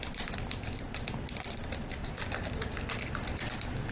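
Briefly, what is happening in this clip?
Scissors snipping across the top of a foil trading-card booster pack, the wrapper crinkling in a string of small, sharp clicks.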